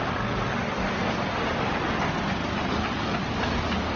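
Road traffic: a steady wash of vehicle engine rumble and road noise from vehicles passing close by.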